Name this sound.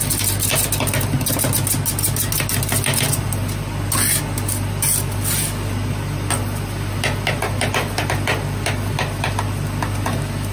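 spatulas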